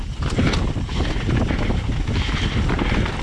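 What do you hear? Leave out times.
Ibis Ripmo full-suspension mountain bike descending a rocky trail at speed: a steady rush of wind on the camera microphone, with tyres crunching over rock and gravel and the bike rattling over the bumps.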